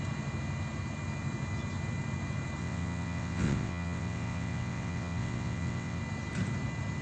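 An engine runs steadily at idle, a low rumble carrying a thin steady whine. Two brief knocks come about three seconds apart.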